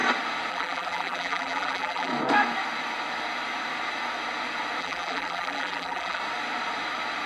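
Radio spirit box playing a steady hiss of static, with one short louder burst about two and a half seconds in.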